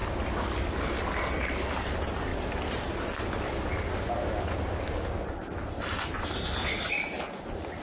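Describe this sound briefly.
Insect chorus, a steady high-pitched buzzing at two pitches, with a few single sharp snaps scattered through it.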